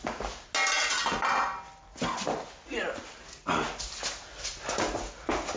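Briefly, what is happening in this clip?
Men yelling and shouting without clear words during a staged scuffle, with several sharp knocks and smacks of the fight.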